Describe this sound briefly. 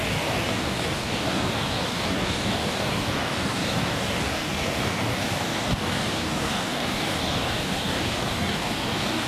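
Rushing floodwater pouring over a rocky waterfall.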